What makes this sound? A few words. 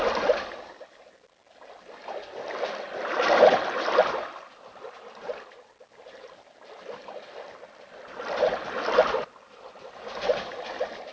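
water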